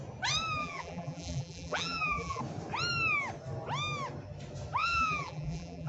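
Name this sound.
kitten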